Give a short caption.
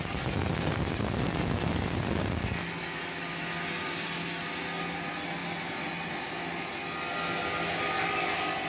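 Trakmet bandsaw mill running, its band blade sawing through a jackfruit (kos) log: a steady, high-pitched mechanical hiss.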